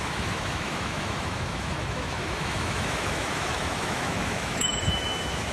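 Steady rush of fountain jets splashing into a pool, with wind rumbling on the microphone. A sharp click about four and a half seconds in, followed by a brief high steady tone.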